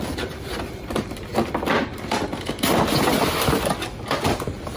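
Cardboard toy packaging being opened and handled: a string of irregular clicks, taps and scrapes as the box's end flap is worked open and the plastic blister tray is slid out.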